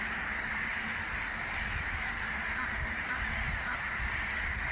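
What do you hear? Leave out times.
Egyptian geese and their downy goslings calling, heard as a dense, continuous chorus of calls.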